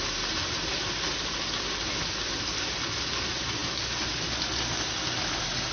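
Chicken pieces in curry masala sizzling in a frying pan, a steady sizzle with a few faint pops.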